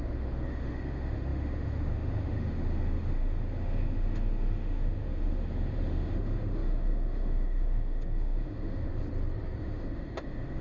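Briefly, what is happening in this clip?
John Deere 7800 tractor's six-cylinder turbodiesel engine running continuously, heard from inside the cab.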